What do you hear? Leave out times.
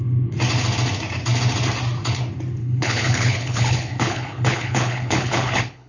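Fifine AmpliGame A22 2.1 speaker system (subwoofer with two stereo satellites) playing demo audio.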